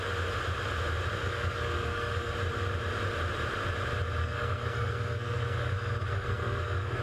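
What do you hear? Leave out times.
Steady drone of a single-engine propeller aerobatic plane in flight, engine and propeller heard from outside on the wing with a strong rush of air.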